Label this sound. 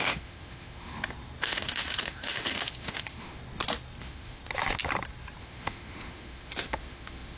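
model train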